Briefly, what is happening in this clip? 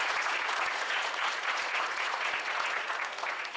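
Audience applauding.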